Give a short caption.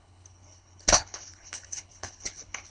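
Paper cue cards and a cardboard product box handled close to a webcam microphone: scattered clicks, taps and rustles.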